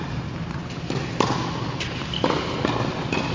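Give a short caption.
Tennis ball struck by racquets and bouncing on an indoor hard court during a serve and doubles rally.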